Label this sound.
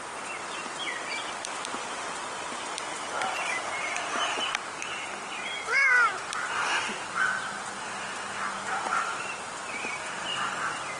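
cat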